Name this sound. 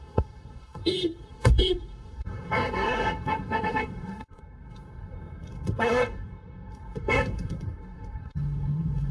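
car horn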